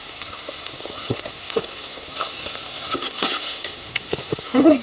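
Plastic wrap rustling and crinkling in scattered short crackles. A brief vocal sound comes about five seconds in.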